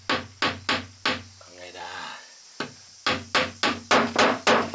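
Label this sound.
hammer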